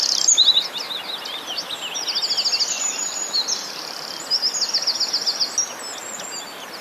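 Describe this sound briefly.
Songbirds singing.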